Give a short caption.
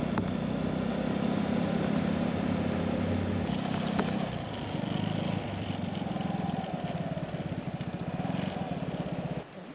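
Vespa LX125 scooter engine running at a steady pitch.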